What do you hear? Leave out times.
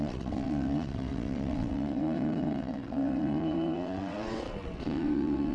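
GPX dirt bike engine being ridden along rocky singletrack, revving up and down as the rider works the throttle through the gears.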